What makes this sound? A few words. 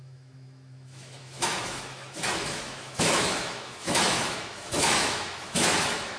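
banging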